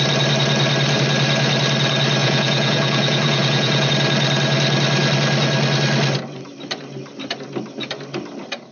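Janome 500E embroidery machine stitching at a steady rapid pace, then stopping suddenly about two-thirds of the way in at the end of the first thread colour. A few faint clicks and a short high tone follow near the end.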